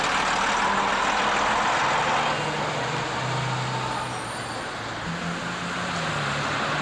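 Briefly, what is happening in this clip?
Street traffic with diesel buses and a lorry passing close by, each swelling and fading as it goes past.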